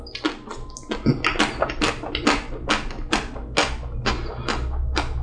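Close-miked chewing of a chocolate-coated Magnum ice cream bar: a steady run of sharp, wet mouth clicks and lip smacks, about three a second.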